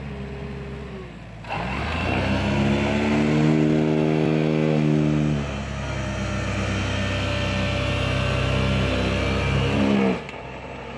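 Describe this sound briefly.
Tractor diesel engine running steadily.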